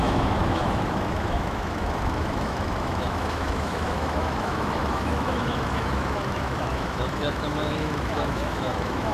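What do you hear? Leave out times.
Street ambience: road traffic running past.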